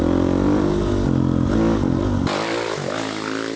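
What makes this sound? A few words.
motorcycle engine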